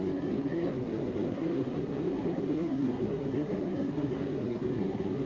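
Steady engine and airflow noise of an airliner on descent, heard inside the passenger cabin.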